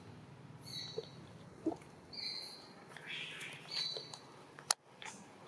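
Short high-pitched animal calls, repeated five times about every one and a half seconds, with a single sharp click about four and a half seconds in.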